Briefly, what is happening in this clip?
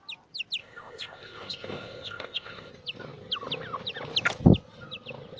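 Free-range native chickens clucking while they forage.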